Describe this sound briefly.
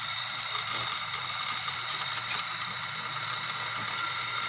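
Electric motor of a bangle-rounding machine running with a steady, even hum while a gold bangle is shaped round on its rollers.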